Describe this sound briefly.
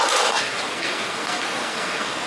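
Dishes and cutlery clinking and knocking at irregular moments over a steady background din.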